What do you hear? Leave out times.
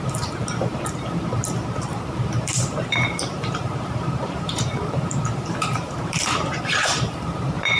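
Close-up eating sounds: chicken adobo being chewed and picked off the bone by hand.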